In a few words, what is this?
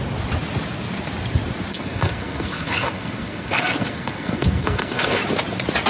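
zipper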